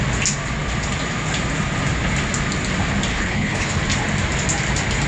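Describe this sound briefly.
Heavy thunderstorm rain pouring steadily, with close drops ticking sharply on a hard surface.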